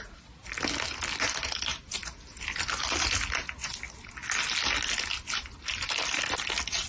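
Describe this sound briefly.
Slime being squeezed and stretched by hand, here clear slime packed with colourful jelly pieces, giving irregular crunching and crackling that comes in uneven bursts.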